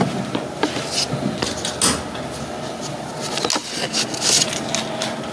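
Ragdoll kittens playing on a hardwood floor and rug: scattered light clicks, taps and short rustles, with one sharper knock about three and a half seconds in and a longer rustle near the end.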